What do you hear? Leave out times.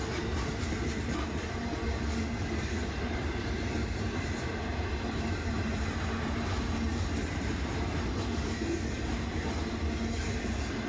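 A Union Pacific freight train's boxcars rolling past close by: a loud, steady rumble and clatter of steel wheels on the rails.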